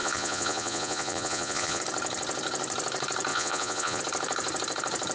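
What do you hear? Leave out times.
Small model steam engine under steam: a faint steady sizzling hiss with a dense run of small clicks, from steam escaping at leaks.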